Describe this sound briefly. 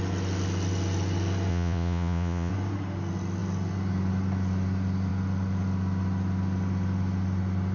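Caterpillar 336D L ME hydraulic excavator's six-cylinder C9 diesel running steadily at working revs while the machine swings and digs, a loud, even low drone.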